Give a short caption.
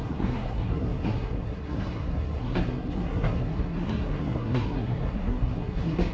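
Passenger train running on the track with a steady rumble, its wheels clicking irregularly over rail joints, under CRRC passenger coaches.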